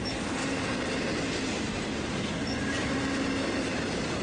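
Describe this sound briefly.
Freight train cars rolling past on the rails: a steady loud rumble and clatter of wheels over the track, with scattered faint high wheel squeaks.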